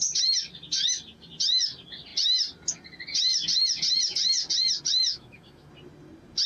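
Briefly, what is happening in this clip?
Male olive-backed sunbird singing: sharp high chirps and long runs of rapidly repeated trilling notes, broken by short pauses.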